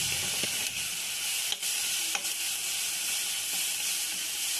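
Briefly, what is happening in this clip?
Sliced onions and whole spices sizzling in hot oil in a kadai, stirred with a metal spatula that scrapes and knocks against the pan now and then.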